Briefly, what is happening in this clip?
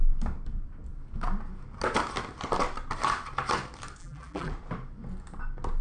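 Hockey card box packaging handled and torn open by hand: irregular bursts of tearing and crinkling.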